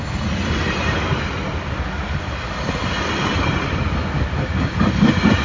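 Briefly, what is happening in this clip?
GO Transit bi-level commuter train pulling away from the platform, its wheels rolling over the rails louder as it picks up speed.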